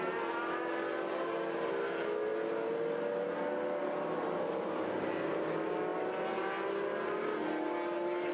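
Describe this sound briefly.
Engines of a pack of FIA GT1 racing cars running through a corner. Many overlapping engine notes rise and fall continuously as the cars brake and accelerate.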